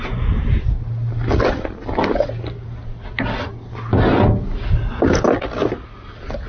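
Plastic spreader scraping body filler across the steel lower quarter panel of a 1972 Chevy Nova in several short strokes, pressing the filler into the pinholes.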